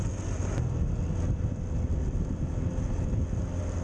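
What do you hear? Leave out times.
Motorcycle engine running steadily while riding, its pitch dropping and rising a few times as the throttle changes.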